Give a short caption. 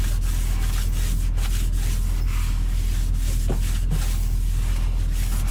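Paper towel rubbing back and forth across the side of a plastic holding tank, a soft irregular scrubbing as the surface is wiped down with rubbing alcohol to degrease it, over a steady low hum.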